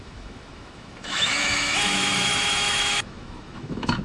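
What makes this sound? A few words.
cordless drill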